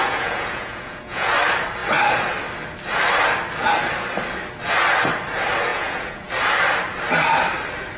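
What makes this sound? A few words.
breathing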